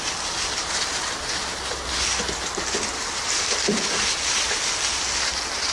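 Border Collie pups scuffling and rolling in straw bedding, a steady rustle of dry straw. A brief low sound about three and a half seconds in and a single sharp click near the end.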